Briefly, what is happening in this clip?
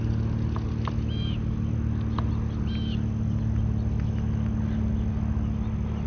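Steady low mechanical hum.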